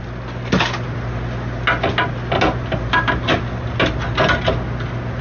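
Metal tongs clicking and clacking against the Ninja Foodi XL Grill's crisper basket as chicken wings are picked up: about a dozen irregular sharp clicks over a steady low hum.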